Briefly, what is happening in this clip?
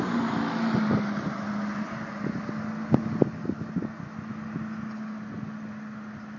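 A car passing close by and driving away down the street.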